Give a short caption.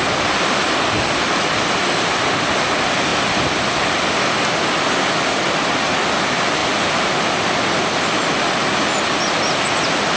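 Steady rush of flowing water, as from a river weir.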